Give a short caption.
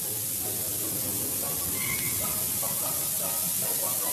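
Fire extinguisher spraying: a steady, even hiss that starts suddenly and holds without a break.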